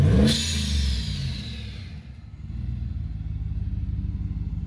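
Chevrolet Silverado pickup's engine revving up briefly as the truck pulls off, falling back within about a second. It then settles to a steady low engine note as the truck rolls on slowly.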